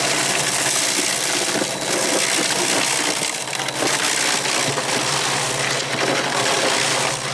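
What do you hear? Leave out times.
Greenworks Pro 80V cordless electric snow shovel running, its 12-inch rotor chewing through packed snow and throwing it: a dense crunching, scraping noise over a steady motor hum.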